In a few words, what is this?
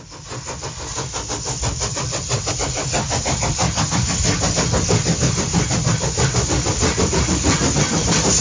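steam locomotive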